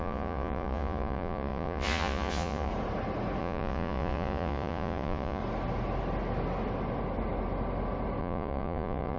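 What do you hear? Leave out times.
Diesel locomotive of a long-distance passenger train idling with a steady hum.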